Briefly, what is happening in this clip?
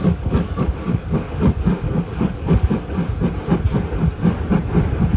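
JNR Class C11 steam locomotive working a passenger train, its exhaust beating in a fast, even rhythm with steam hiss.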